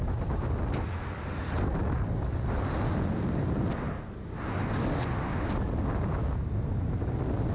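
Airflow buffeting the microphone during a parachute descent under an open canopy: loud, steady wind rumble that eases briefly about four seconds in.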